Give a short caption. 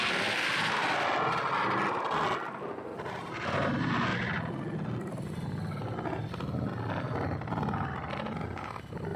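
Strong wind ahead of a storm gusting past the microphone.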